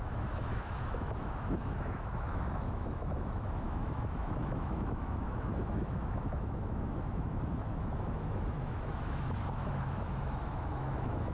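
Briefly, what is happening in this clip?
Steady rumble of road and wind noise from a car driving, with wind buffeting the microphone.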